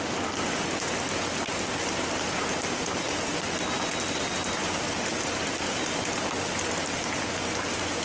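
Light rain pattering on forest foliage: a steady hiss with scattered sharp drips, the sharpest about one and a half seconds in. The hiss drops a little shortly before the end.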